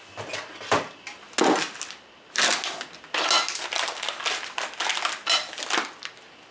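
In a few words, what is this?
spoon and mug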